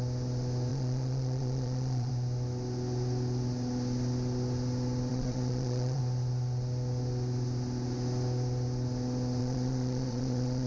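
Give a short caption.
Twin propeller engines of a light twin airplane droning steadily, heard inside the cockpit: a constant low hum with a ladder of steady tones above it.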